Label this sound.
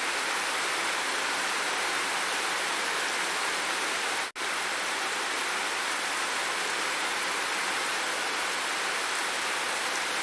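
rain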